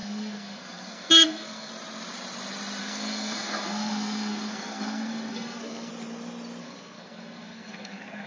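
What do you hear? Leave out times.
Maruti Suzuki Alto's small three-cylinder petrol engine revving and easing off, heard from outside as the car is driven over loose sand and grass, its note rising and falling.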